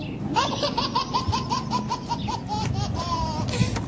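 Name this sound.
laughter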